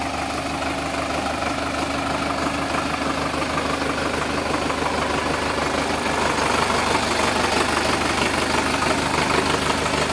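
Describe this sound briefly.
Sonalika 750 tractor's diesel engine running.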